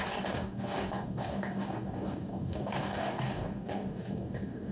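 Light handling noises of small objects being picked up and moved on a table: a few soft taps and rustles, with one sharper knock about three and a half seconds in.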